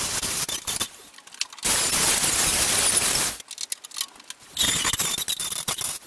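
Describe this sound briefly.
Angle grinder cutting through the sheet steel of a Rover SD1's rear sill and wheel arch.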